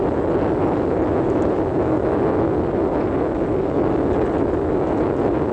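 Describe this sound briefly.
Steady drone of a car in motion, road and engine noise heard from inside the cabin.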